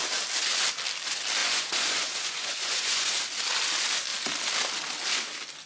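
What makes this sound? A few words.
paper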